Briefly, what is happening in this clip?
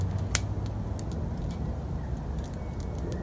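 Twigs and sticks burning in a small metal grill bowl, crackling with irregular sharp pops and snaps over a low steady rumble.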